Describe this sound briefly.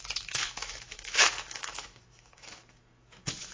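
Foil pack of Panini Select football cards being torn open and crinkled by hand.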